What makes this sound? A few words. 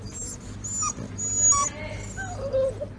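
puppy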